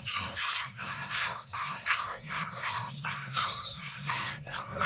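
Milk squirting from a cow's teats into a steel bucket during hand milking, in a steady rhythm of about three squirts a second.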